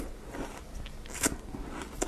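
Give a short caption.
Close-miked biting and crunching of shaved ice, a rapid run of crisp cracks and crackles. Gloved hands squeeze and scrape the packed ice in the bowl between bites.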